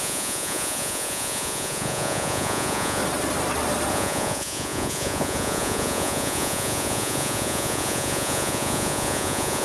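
Steady heavy machinery noise with a constant high hiss. A deeper low drone joins about two seconds in and then holds steady.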